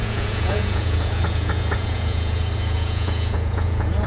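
A steady low hum over a constant background rush, with a few faint voices in the background.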